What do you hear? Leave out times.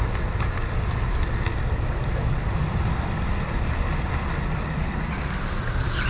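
HO scale model trains running on the layout: a steady low rumble of motors and wheels on the track with faint scattered clicks.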